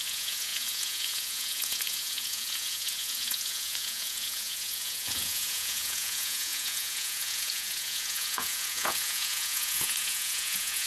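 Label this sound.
frying food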